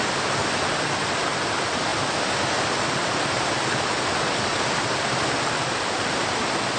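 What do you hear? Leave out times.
Waterfall: water cascading down rocks in a steady, even rush.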